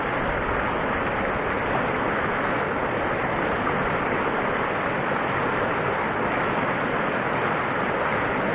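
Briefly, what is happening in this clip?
Mountain stream rushing steadily over boulders in white-water rapids, running high after rain.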